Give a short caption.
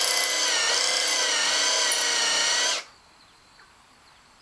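Electric drill running, first in a string of short bursts.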